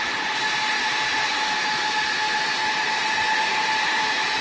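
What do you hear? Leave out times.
Rolls-Royce RB211-524GT turbofan on a Boeing 747-438 running at raised power during a ground engine run, with a steady jet whine over a rushing roar.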